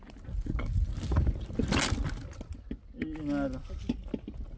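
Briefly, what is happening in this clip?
Large rocks knocking and scraping against stone as they are shifted by hand, in irregular bursts.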